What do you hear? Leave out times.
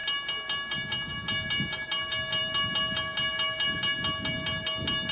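WRRS mechanical railroad crossing bell ringing in rapid, even strokes as the crossing activates.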